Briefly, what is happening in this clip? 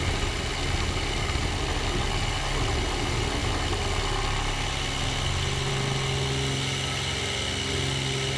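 Cirrus SR22's six-cylinder piston engine and propeller running steadily at full takeoff power, with a low rumble from the wheels rolling on cracked asphalt.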